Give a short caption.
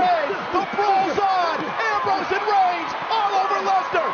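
Large arena crowd yelling and screaming, many voices overlapping, with repeated sharp thuds of wrestlers' bodies slamming into the ring apron, mat and barricade during a ringside brawl.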